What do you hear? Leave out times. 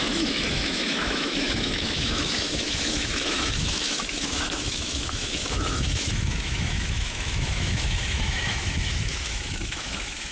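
Wind buffeting the microphone over a steady rushing noise of a mountain bike rolling along a track.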